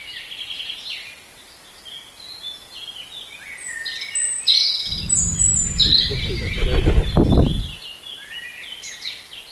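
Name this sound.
songbird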